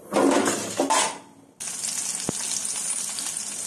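Garlic cloves frying in coconut oil in a wok: a steady sizzle that starts abruptly about two seconds in, with a single sharp click partway through. Before it, two short loud bursts of noise.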